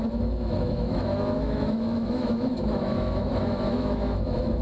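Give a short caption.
Ford Fiesta rally car's engine heard from inside the cabin, revving hard and rising and falling in pitch many times as the car is driven through gear changes, braking and acceleration, over constant road noise.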